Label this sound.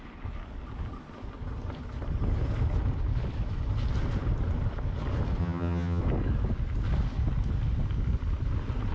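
wind noise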